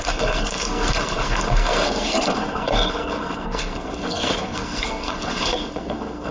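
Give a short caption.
Foil-wrapped trading-card packs and a cardboard blaster box being handled: faint rustling and crinkling of foil wrappers.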